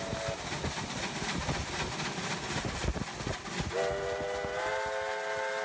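A steam locomotive running past with its engine and wheels rumbling and knocking, while its whistle gives a short two-note blast just after the start. About two-thirds of the way in it begins a long whistle of several notes sounded together, which steps up slightly in pitch and holds to the end.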